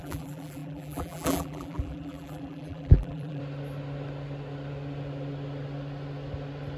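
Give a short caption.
A cardboard delivery box being opened and handled.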